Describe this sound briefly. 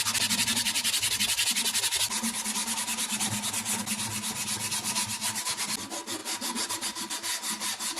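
Sandpaper rubbed by hand on the parts of an antique screwdriver, in quick, even back-and-forth strokes, in two stretches separated by a short break.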